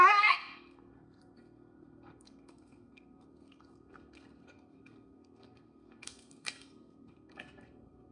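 A brief, loud wordless vocal sound at the start, then soft chewing clicks. About six seconds in come two sharp cracks of crab-leg shell being snapped apart by hand.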